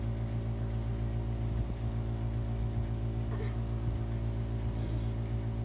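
Window air conditioner running, a steady machine hum that does not change, with a faint tick or two from the toy being handled.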